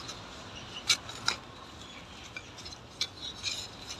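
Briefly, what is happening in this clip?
Metal hand trowel digging and scraping in gritty garden soil: irregular short scrapes and crunches as a plant is set into the hole.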